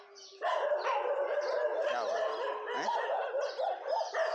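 Several dogs barking and howling at once, many overlapping voices, rising to a dense, continuous chorus just under a second in.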